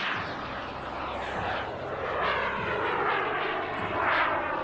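JetCat P400 Pro model jet turbine in a large RC Fiat G.91 flying overhead, a steady jet rush whose pitch sweeps up and down as the aircraft passes. It grows a little louder in the second half.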